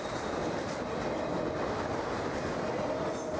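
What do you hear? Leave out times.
Autorack freight cars rolling past at close range: a steady rumble and rattle of steel wheels on the rails, with short high wheel squeals coming and going.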